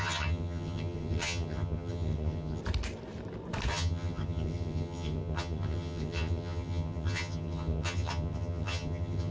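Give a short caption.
Scattered clicks, knocks and a few louder thuds from a tilapia being cut and cleaned by hand, over a steady low hum.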